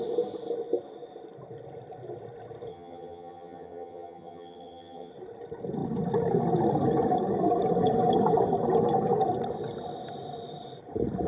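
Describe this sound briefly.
Scuba regulator breathing heard underwater.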